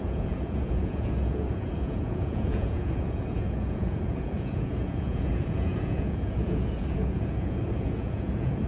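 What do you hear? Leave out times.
PATH subway train (PA-5 car) running at speed through a tunnel, heard from inside the car as a steady rumble with occasional wheel clicks.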